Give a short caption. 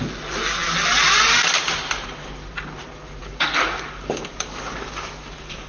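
Cordless driver spinning screws into the cover plate on the back of a Subaru EJ22 boxer engine block. It runs in several short bursts, about four main ones, each building up and stopping as the screw seats.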